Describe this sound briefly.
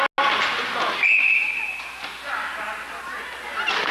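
Indoor ball hockey game: players' voices and shouts with occasional knocks of sticks and ball in a reverberant arena.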